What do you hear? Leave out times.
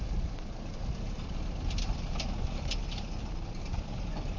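Homemade tractor's engine, taken from an old Dacia car, running steadily with a low rumble.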